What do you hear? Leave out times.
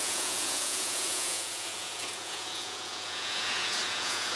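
Shark vacuum cleaner running at full suction with its under-appliance wand drawing air along the floor.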